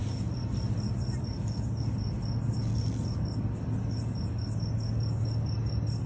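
A cricket chirping outdoors at night, a steady high-pitched trill pulsing about five times a second, over a steady low hum.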